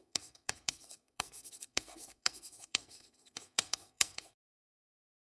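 Chalk writing on a blackboard: a run of quick scratches and taps that stops about four seconds in.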